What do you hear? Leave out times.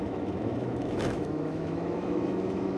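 Car engine and tyre noise heard from inside a moving car, steady throughout, with the engine note rising and falling as the car speeds up and slows through the curves.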